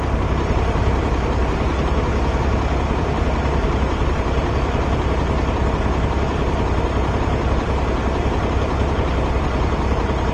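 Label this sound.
truck engine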